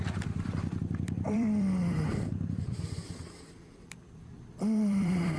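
Motorcycle crash from the rider's helmet: a sharp impact at the start, then the bike's engine still running for a few seconds. Twice, a low groan-like sound falls in pitch over about a second.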